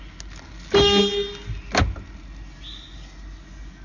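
Toyota Fortuner gives a short beep about a second in, then a sharp click about a second later. These are the car's confirmation signals during manual programming of its remote key.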